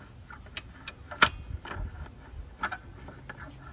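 Sharp metallic clicks and clinks of a wrench turning in the arbor bolt of a DeWalt 60V cordless circular saw as the blade is tightened down with the saw locked. The clicks come irregularly, the loudest about one and a half seconds in.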